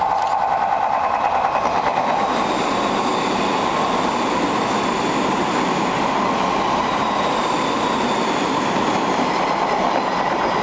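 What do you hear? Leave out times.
Odakyu 1000-series ten-car electric train running through a station without stopping.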